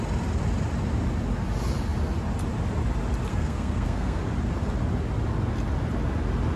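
Steady low rumble of outdoor street traffic, with a few faint small ticks.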